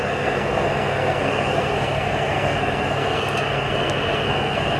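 A 1980s Sony Watchman portable CRT television's small speaker giving out a loud, steady hiss of static: the set is receiving no broadcast, as the old analogue VHF/UHF channels have been switched off.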